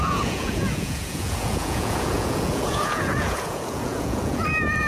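Ocean surf washing up onto a sandy beach and drawing back: the wash is loudest at the start, eases off, and swells again near the end. A faint held high call sounds about three seconds in and again, louder, near the end.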